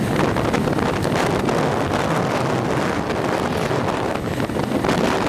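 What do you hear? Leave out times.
Steady wind rushing over the microphone of a camera moving along at cycling pace, mixed with rolling road noise.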